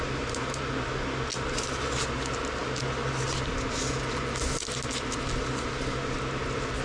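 Trading cards and their plastic sleeves being handled: scattered light clicks and rustles, a few sharper ticks, over a steady low hum.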